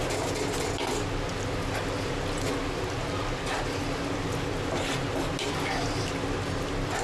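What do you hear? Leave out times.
Chicken kheema with added water simmering in a frying pan, a steady wet bubbling and sizzling, with a spatula scraping and knocking against the pan a few times.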